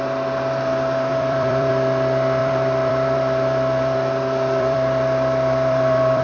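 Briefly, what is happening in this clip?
Case 580C backhoe's engine running steadily, heard from inside the cab, while the boom swings and digs.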